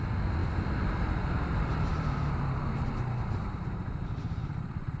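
KTM 200 Duke's single-cylinder engine running at a steady cruise of around 60 km/h, with heavy wind rush on the chest-mounted microphone.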